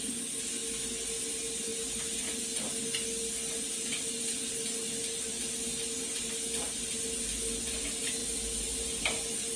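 Steady hiss with a constant hum from a gas stove with covered pots cooking over lit burners, and a few faint light clicks of pans and knobs being handled.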